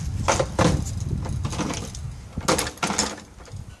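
Pet Loader folding dog steps being collapsed by hand: a series of clacks and knocks from the hinged metal frame and steps. There is a cluster in the first second and two more strikes near the three-second mark.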